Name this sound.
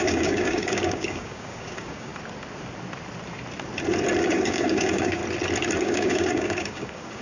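exercise wheel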